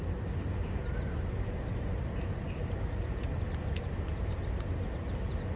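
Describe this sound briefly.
Steady low rumble of city background noise.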